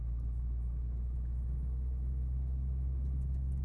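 Inside a heavy truck's cab while cruising: the steady low drone of the diesel engine and the road, unchanging in pitch.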